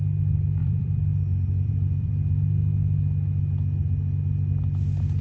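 Car subwoofer on an NVX XAD15 amplifier playing a 40 Hz test tone: a steady low hum. Its input voltage is still above about 2.5 V, the level at which the owner finds this amp's output waveform starts to distort.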